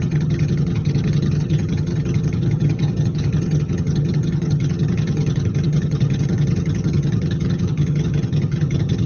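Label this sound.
motorcycle engine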